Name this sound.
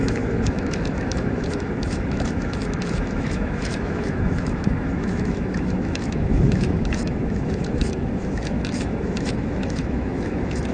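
fishing reel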